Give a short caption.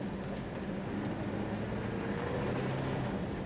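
Chevy Colorado ZR2 pickup's 2.7-litre turbocharged four-cylinder engine running at raised revs in Baja mode while driving fast on a dirt road, with steady tyre and road noise.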